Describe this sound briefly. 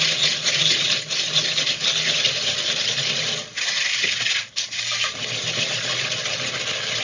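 Tap water running into a plastic bowl while hands scrub clams in a plastic basket, the shells knocking and clicking against each other.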